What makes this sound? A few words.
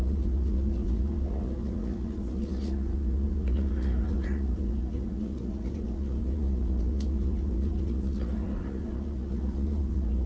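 hum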